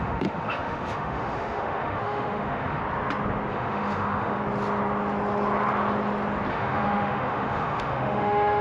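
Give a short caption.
An engine humming steadily.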